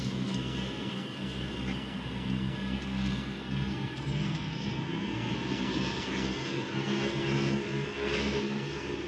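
Ferry engine running steadily with a low, even hum as the boat works against the river current.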